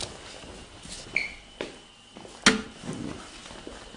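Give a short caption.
Footsteps and the rustle and knocks of camping gear being handled and carried.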